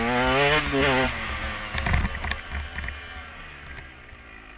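KTM 125 EXC Six Days two-stroke enduro engine revving hard, its pitch dipping once and climbing again. After about a second the throttle closes and the revs fall away, the engine sound fading as the bike slows down.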